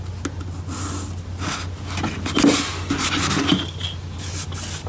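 Graphite pencil scratching on paper as lines are ruled along a straightedge, with a sharp tap about two and a half seconds in as the ruler is handled.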